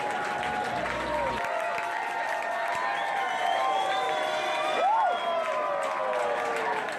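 Large concert crowd cheering and clapping, with many voices shouting and whooping over one another, fading out near the end.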